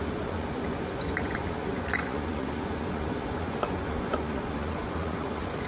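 Vinegar poured from a plastic bottle into a glass: a quiet steady pour with about five separate sharp drips.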